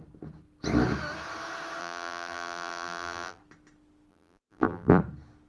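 Cordless drill-driver running for about two and a half seconds, backing out a fastener on an outboard motor's lower-unit gearcase, then two sharp knocks near the end.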